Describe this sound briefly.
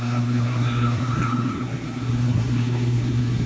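A steady low hum, like a fan or motor, with faint indistinct background sounds above it.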